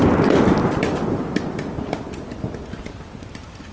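Dying rumble of a 'garra de tigre' firecracker blast, fading over about three seconds, with a run of small sharp ticks about twice a second as it fades.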